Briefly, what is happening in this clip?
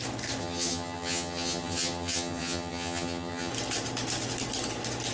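A small paper or foil packet crinkling and rustling in the fingers: rapid irregular crackles and clicks.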